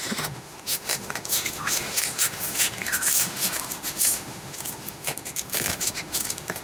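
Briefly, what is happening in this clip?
Gloved hands digging through bark-chip mulch and potting soil in a pot.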